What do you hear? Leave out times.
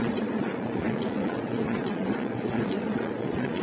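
Heidelberg KORS single-colour sheet-fed offset press running at speed, printing sheets, with a steady, dense mechanical clatter.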